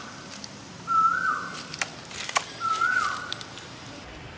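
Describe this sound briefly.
Baby macaque cooing.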